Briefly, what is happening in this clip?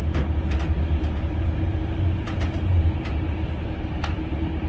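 Passenger train running, heard from inside the carriage.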